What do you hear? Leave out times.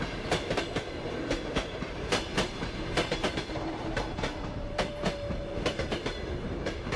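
Passenger coaches of a long-distance train rolling past at close range: steady rolling noise with the wheels clattering in dense clicks over the rail, and now and then a faint whine.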